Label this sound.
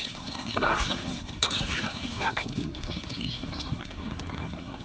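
pot stirring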